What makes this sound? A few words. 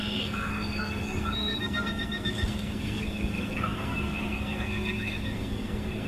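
wild turkey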